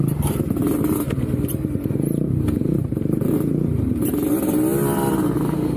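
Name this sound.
motorcycle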